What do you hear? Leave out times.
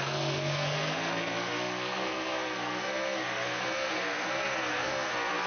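Multi-engine modified pulling tractor running at full throttle under load while it drags the weight sled.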